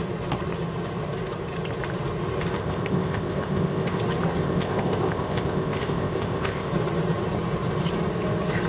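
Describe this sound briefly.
Jajang black-bean sauce simmering and bubbling in a frying pan, stirred with a spatula as starch thickens it, with a few faint clicks. A steady low hum runs underneath.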